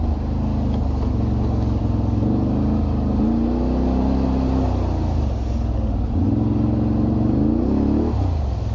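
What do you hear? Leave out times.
ATV engine running close up.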